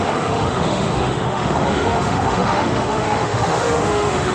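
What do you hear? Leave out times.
Steady street traffic from motor vehicles on a busy road, with people's voices mixed in.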